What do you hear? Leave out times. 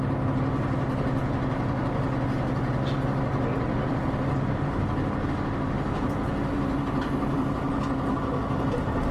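Kitakami Line diesel railcar running, with a steady engine drone and wheels clicking over the rail joints.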